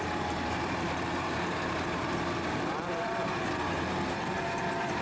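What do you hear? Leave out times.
Kubota combine harvester's engine running steadily as the machine works on its tracks to get out of deep mud.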